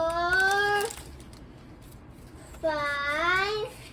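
Two drawn-out, sliding vocal calls, each about a second long. The first comes right at the start and rises slightly; the second, near the end, dips and then rises.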